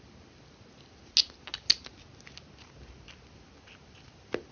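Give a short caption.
Scattered faint clicks and taps of small glass and plastic cosmetic containers being handled, a small screw-capped glass bottle among them being opened.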